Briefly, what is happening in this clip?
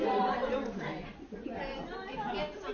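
Students chatting during a class break, many voices overlapping at once.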